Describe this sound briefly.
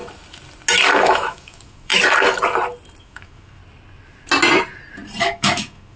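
A utensil stirring a pan of curry with water just added, scraping and knocking against the pan in five short bursts with quiet pauses between.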